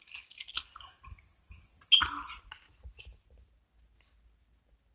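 Pokémon trading card booster pack being opened by hand: soft foil-wrapper crinkling with a louder crackle about two seconds in, then the cards handled with a few faint clicks.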